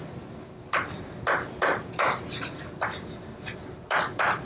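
A handful of short, faint taps, about six, spaced irregularly through a quiet pause over low room tone.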